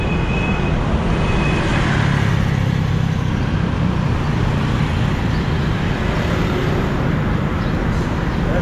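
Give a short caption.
Steady engine and road noise from riding a motorbike through busy street traffic, with other scooters passing.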